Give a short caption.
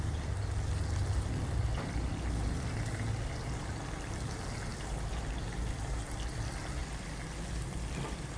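Shrimp and seafood mushrooms sizzling in hot oil in a frying pan, with the spatula now and then scraping and tapping the pan; the sizzle eases off slowly.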